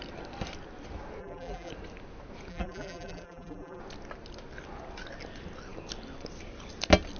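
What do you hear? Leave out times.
Close-up chewing and wet mouth sounds, with fingers working rice on a metal plate and scattered small clicks.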